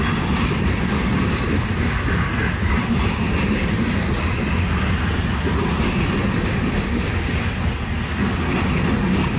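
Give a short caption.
Loaded freight cars of a trash train rolling past close by: steady, loud running noise of steel wheels on the rails, with a dense clatter of clicks from the wheels and couplings.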